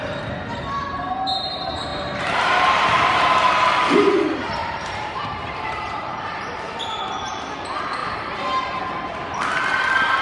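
Gymnasium sound of a basketball game: a ball dribbling on the hardwood court, sneakers squeaking, and players and spectators calling out. The voices swell louder twice, about two and a half seconds in and again about nine and a half seconds in.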